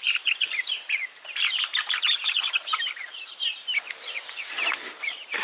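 A flock of young brown leghorn chickens cheeping: many short, high calls overlapping, densest about one and a half seconds in. The birds are stressed by a person working inside their pen.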